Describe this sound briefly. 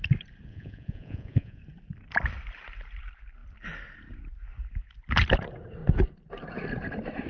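Underwater water noise with gurgling and scattered knocks during a freedive.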